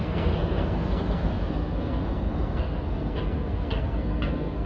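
Steady low rumble and noise of container cargo handling on a ship's deck, with a few light knocks around three to four and a half seconds in.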